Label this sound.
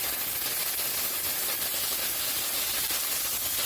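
water spray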